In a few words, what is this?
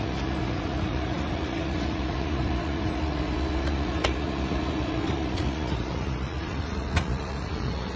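motor hum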